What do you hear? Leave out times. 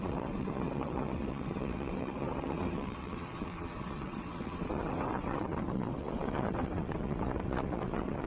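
Wind buffeting the microphone over a steady rumble of road and vehicle noise, rising and falling in gusts, with no clear engine note.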